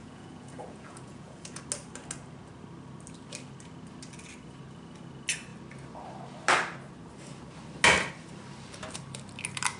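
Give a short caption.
Eggs being cracked into a plastic mixing bowl: three sharp knocks of shell against the bowl.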